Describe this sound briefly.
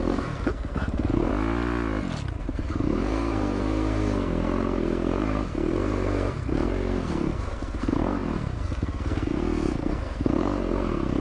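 Yamaha YZ250F dirt bike's four-stroke single-cylinder engine revving up and down again and again as it is ridden along a rough, rooty trail, heard from a mic inside the rider's helmet.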